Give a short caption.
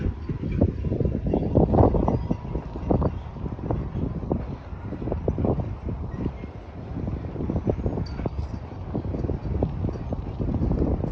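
Wind buffeting a phone microphone outdoors: an uneven low rumble that surges and drops in gusts.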